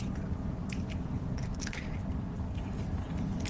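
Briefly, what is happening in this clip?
A cat eating dry kibble, chewing with scattered short crisp clicks and crunches.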